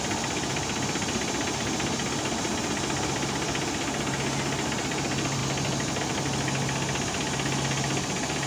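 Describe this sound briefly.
Combine harvester running steadily while its unloading auger pours threshed wheat into a tractor trolley. The engine and machinery make a dense, even noise with a low, pulsing hum.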